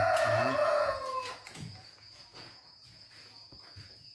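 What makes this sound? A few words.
rooster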